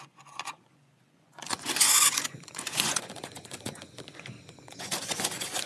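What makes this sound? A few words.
paper bag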